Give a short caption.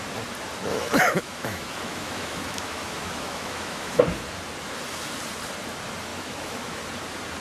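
Steady rush of flowing river water. Two brief short sounds cut through it.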